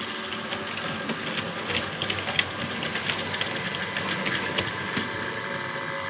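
Model diesel locomotive running toward the listener: its small electric motor whirs steadily while the wheels give irregular clicks over the rail joints and points, most of them in the middle of the run.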